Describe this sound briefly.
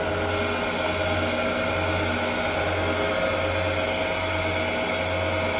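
Electric spiral dough mixer running steadily, a constant motor hum as its hook kneads a large batch of bread dough in the steel bowl.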